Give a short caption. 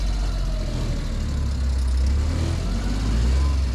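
Open-sided zoo shuttle cart on the move: a steady low rumble from the ride, with indistinct voices over it.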